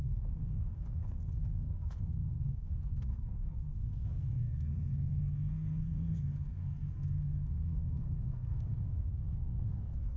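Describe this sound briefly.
Dodge Ram pickup driving, heard from inside the cab: a steady low engine and road rumble.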